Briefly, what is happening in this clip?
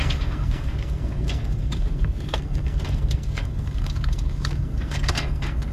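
Foil tape crinkling as it is pulled, torn and pressed onto a sheet-metal return plenum.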